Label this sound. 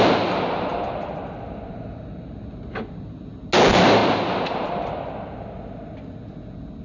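gunshot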